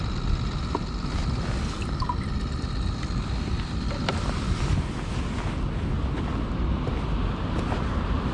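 Steady rush of river water flowing hard below a dam, with wind buffeting the microphone.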